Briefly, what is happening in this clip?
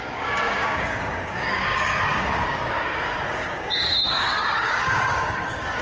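Volleyball game sounds in an echoing gymnasium: the ball is struck sharply during a rally, with shouting and voices from players and spectators rising in swells.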